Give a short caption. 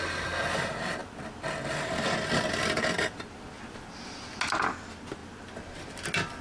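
Scratch awl scraping along the edge of a new sheet-steel patch panel, scribing the cut line.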